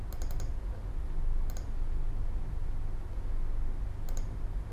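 Computer mouse clicking: a quick run of about three clicks around half a second in, then single clicks a little before 2 s and past 4 s. A steady low hum runs underneath.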